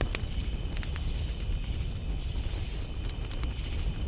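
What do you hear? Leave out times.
Night insects singing in a steady, high-pitched, unbroken chorus, with scattered faint clicks and a low rumble underneath.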